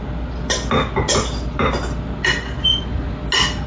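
A utensil clinking against a clear glass bowl as sliced cucumbers and onions are stirred, about seven uneven clicks.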